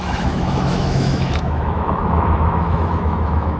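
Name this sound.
clicking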